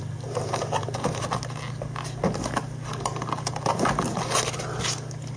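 Hands handling the engine's plastic air filter housing and pleated paper filter element: scattered small taps and rustles over a faint steady low hum.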